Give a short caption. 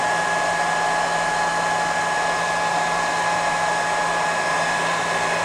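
Heat gun blowing steadily: a rush of air with a steady fan-motor whine on top.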